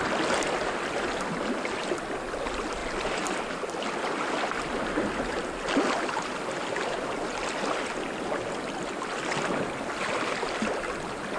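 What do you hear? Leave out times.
Steady wash of small waves on a rocky lake shore, mixed with wind.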